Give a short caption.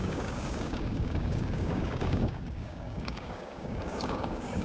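Wind buffeting an action camera's microphone at speed on a mountain bike descent, with the tyres running over loose gravel and rock and the Commencal bike rattling and clattering over the bumps.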